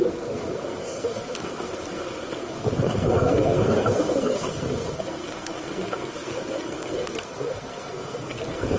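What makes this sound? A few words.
scuba bubbles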